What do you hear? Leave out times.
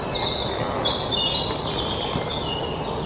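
Birds chirping and trilling in short, high, repeated phrases over a faint steady background hiss.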